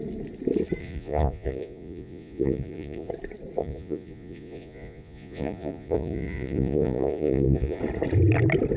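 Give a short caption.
Muffled underwater water noise picked up by an action camera below the surface, with many sharp clicks and knocks.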